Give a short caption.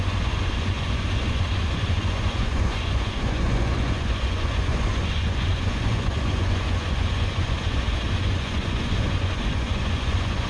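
Freefall wind rushing and buffeting over a helmet-mounted camera's microphone, loud and steady with no let-up.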